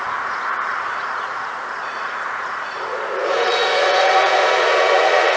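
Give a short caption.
Steam locomotive No. 11's chime whistle blowing a chord of several notes.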